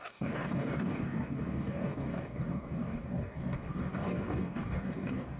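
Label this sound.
outboard motor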